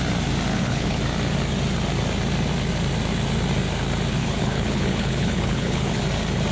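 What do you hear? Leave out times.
Honda HSS928 two-stage snowblower running steadily under load, its single-cylinder 270 cc engine working with the auger and impeller churning and throwing heavy wet snow and slush.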